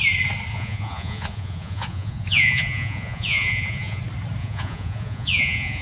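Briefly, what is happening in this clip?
Animal calls.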